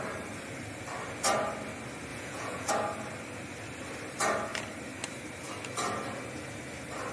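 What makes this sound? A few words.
industrial machinery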